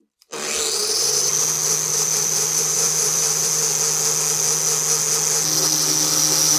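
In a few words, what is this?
rotary tool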